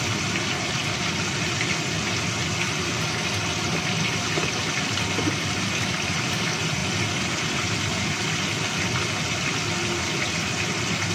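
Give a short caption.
Whole tilapia shallow-frying in hot oil in a nonstick pan.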